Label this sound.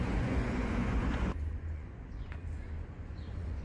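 street ambience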